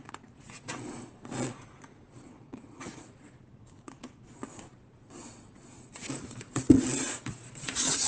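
Pages of a small paperback book being flipped and rustled by hand, with soft paper scrapes. Near the end, louder rustling and scraping as books are handled and pulled from among others in a cardboard box.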